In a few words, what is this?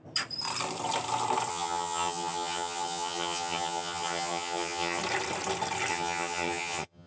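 water tap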